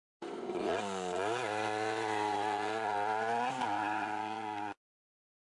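Two-stroke single-cylinder engine of a Yamaha DT80 LC2 dirt bike being ridden, revving up about half a second in and then running at a high, buzzy pitch with small rises and dips. The sound begins and cuts off abruptly, about half a second and four and a half seconds in.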